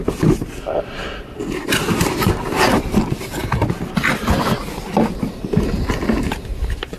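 Cardboard packaging being handled: the lid of a radio's box opened and a paper manual lifted from its foam tray, giving an irregular run of scrapes, rubs and light knocks.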